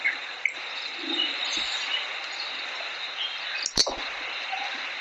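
Steady background hiss with faint high chirping, and a sharp click about four seconds in.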